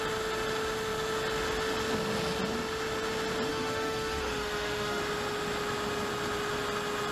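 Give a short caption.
Electric motor and propeller of an AXN Clouds Fly FPV plane in flight, heard from its onboard camera.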